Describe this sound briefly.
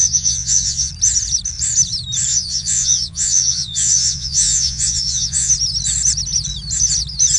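Kingfisher nestlings giving a dense, continuous chorus of high, rapid chirping begging calls over a low steady hum.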